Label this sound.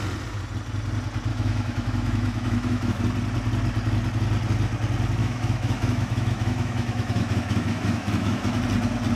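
motorcycle engine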